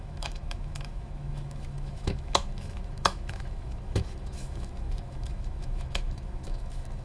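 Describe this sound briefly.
Scattered small metallic clicks and taps from a screwdriver taking the screws out of a laptop LCD panel and from handling the loosened panel, over a faint steady hum.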